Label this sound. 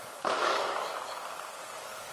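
bang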